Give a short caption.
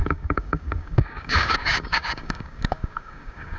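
Water sloshing and gurgling around a camera as it is raised out of the river.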